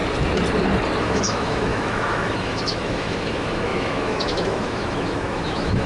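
Steady outdoor background noise with a few short, high bird chirps scattered through it. Near the end comes a brief low thump, the loudest sound.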